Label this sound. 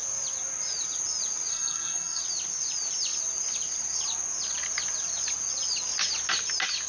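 chopping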